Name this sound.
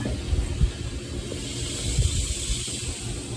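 room tone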